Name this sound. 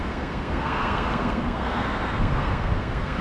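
car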